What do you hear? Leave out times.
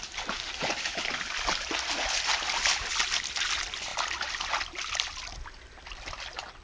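A dog wading through a shallow stony stream, its legs splashing and sloshing the water in quick, irregular splashes over the trickle of the stream.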